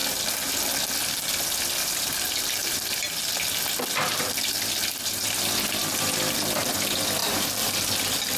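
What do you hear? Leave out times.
Bone-in beef short ribs deep-frying in hot oil: a steady sizzling hiss with scattered sharp pops and crackles.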